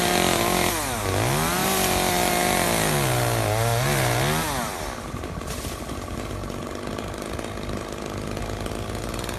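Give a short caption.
Chainsaw cutting oak branches up in the tree: it revs high, sags in pitch as the chain bites into the wood and climbs again, over several cuts. Before and after the cutting it runs quieter at idle.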